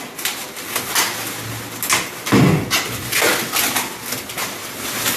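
Thin plastic film crinkling and rustling in irregular crackles as it is gripped and pulled off a new stove by hand, loudest about two and a half seconds in.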